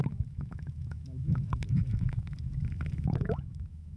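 Muffled underwater sound picked up by a camera microphone submerged in the sea: a low rumble with scattered clicks and gurgles. There is a sharp splashy cluster as it goes under at the start and a louder gurgling surge about three seconds in.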